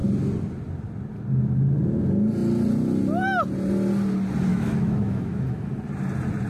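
Ford Mustang GT's 5.0 V8 engine heard from inside the cabin, pulling under throttle: it surges at the start and again about a second in, then settles as the car cruises. A short rising-and-falling tone sounds briefly about three seconds in.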